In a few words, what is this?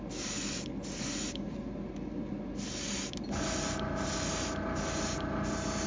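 airbrush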